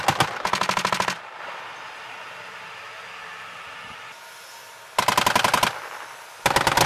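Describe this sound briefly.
Machine guns firing in about eight bursts of rapid fire.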